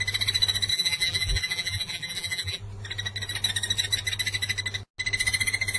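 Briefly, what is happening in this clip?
A takur tenggeret barbet calling.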